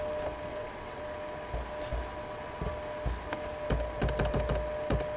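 Scattered clicks and light knocks from working a computer, with a quick run of them about three and a half seconds in, over a steady electrical hum.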